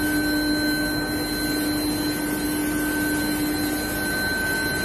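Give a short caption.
Induction quenching and tempering line for rolled steel bars running: a steady electrical hum with higher whining tones over a constant rushing machine noise.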